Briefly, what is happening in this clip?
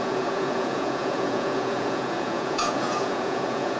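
Cooking utensils clinking against a wok and pots: about eight short metal clinks, spaced irregularly, over a steady hum.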